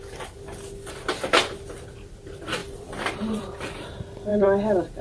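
A steady faint hum with scattered soft clicks and rustles, and a short voice-like sound, wavering in pitch, about four and a half seconds in.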